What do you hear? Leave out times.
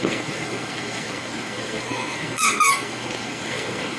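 A dog's squeaky toy squeaking as a toy poodle bites on it.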